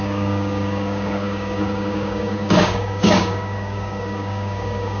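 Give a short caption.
Shock-rebuild press machine running with a steady electric hum.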